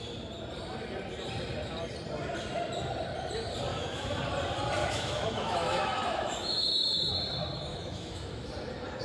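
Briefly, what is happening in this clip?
Basketball game in an echoing gymnasium: the ball bouncing on the hardwood floor amid players' indistinct shouts.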